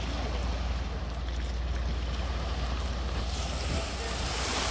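Small waves washing and lapping onto a sandy shore, a steady wash with wind rumbling on the microphone.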